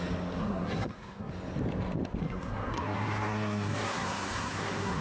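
Road traffic going past on a wet road: a steady engine hum, with tyre hiss swelling about three seconds in as a car comes by. A single knock about a second in.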